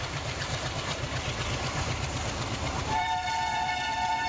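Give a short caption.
A WDM-2 diesel-electric locomotive.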